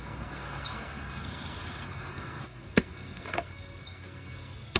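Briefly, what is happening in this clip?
Pickaxe chopping into an earth bank to dig out clay.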